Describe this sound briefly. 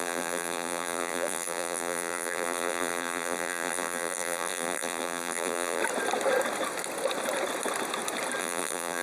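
Underwater coral-reef ambience: a steady, dense crackle of small clicks.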